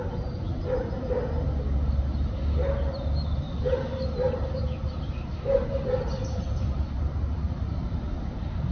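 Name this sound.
dog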